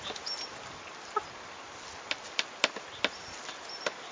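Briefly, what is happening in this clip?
A flock of chickens feeding from a wooden tray: occasional quiet clucks over many sharp taps of beaks pecking food off the wood. Short high chirps recur in small groups throughout.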